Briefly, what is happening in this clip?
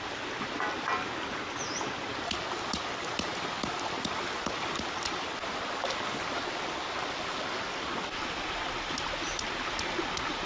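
Steady rushing of a shallow stream over rocks.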